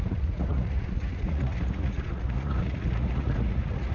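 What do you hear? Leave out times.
Steady wind noise on a GoPro's microphone as a recumbent trike rolls along a dirt trail, with scattered small clicks from the tyres over grit.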